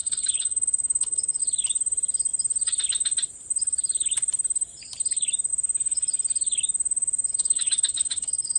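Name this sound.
bird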